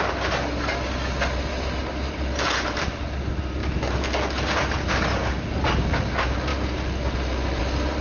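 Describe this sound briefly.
Hyundai Robex 140LC-9 excavator running steadily while its bucket tears into and crushes a house's timber roof framing. Splintering cracks and crunching come in repeated bursts.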